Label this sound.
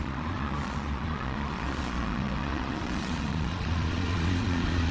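broom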